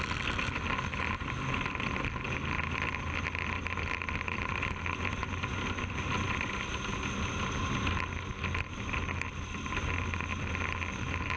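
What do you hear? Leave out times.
Bandolero race car's engine running steadily at racing speed, heard from inside the car.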